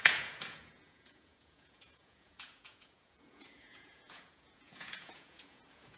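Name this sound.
impacts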